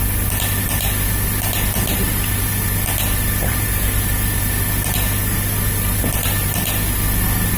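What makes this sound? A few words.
computer mouse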